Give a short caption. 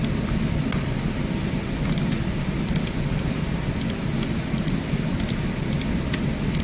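Steady low room hum with a scattering of faint, short clicks.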